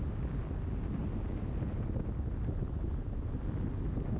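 Wind buffeting the microphone in a steady low rumble, over the wash of the open sea.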